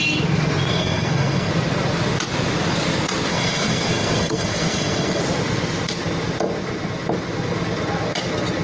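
Heavy butcher's cleaver chopping through a lamb's head and bone on a wooden log block: about eight sharp, irregularly spaced blows over a steady low background hum.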